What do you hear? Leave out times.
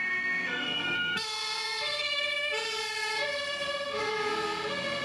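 Diesel engine of a MAN HLF 10 fire engine running with a steady drone as it pulls away.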